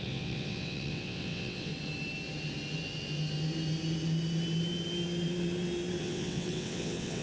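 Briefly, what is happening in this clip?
Hawker Siddeley Nimrod's Rolls-Royce Spey turbofan engines running on the ground, their high whine climbing steadily in pitch as an engine spools up, over a steady rush of jet noise.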